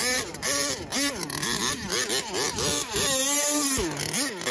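HPI Savage XL Octane RC monster truck's small petrol engine revving up and down repeatedly as it is driven, its pitch rising and falling a couple of times a second.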